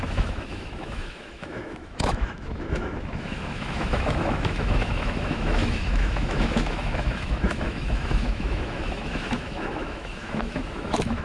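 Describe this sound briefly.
Mountain bike ridden along a dirt and gravel trail: a steady rush of tyre noise with frequent knocks and rattles from the bike over bumps.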